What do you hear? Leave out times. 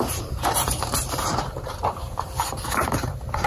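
Paper pages of a picture book rustling as the book is handled and a page is turned.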